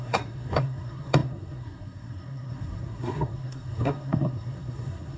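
Glass electric kettle running, a steady low rumble as the water boils. Several light knocks and clinks come over it as a ceramic mug is handled on the counter.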